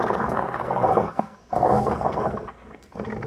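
Rottweiler growling in three long, drawn-out bouts while mouthing the owner's hand and forearm. It is a fierce-sounding growl in a bite-training game, not real aggression, as the owner puts it.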